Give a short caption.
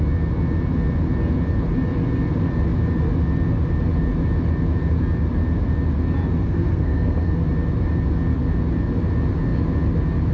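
Jet airliner in flight, heard from inside the cabin beside the wing: a steady, unbroken low rumble of engine and airflow noise with a few faint steady hums over it.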